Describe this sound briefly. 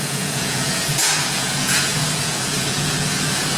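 Steady hiss of a glassblower's bench torch flame heating glass tubing.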